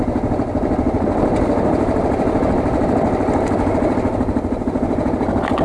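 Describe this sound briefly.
Motorcycle engine running at low revs, steady and evenly pulsing, as the bike rolls slowly along a rough dirt track.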